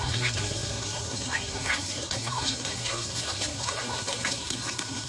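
Carrot and onion strips frying in a steel wok, with scattered faint crackles over a steady low hum. Short clucking calls sound in the background throughout.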